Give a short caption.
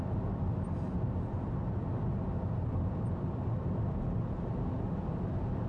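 Steady road and engine noise inside a car cruising at highway speed.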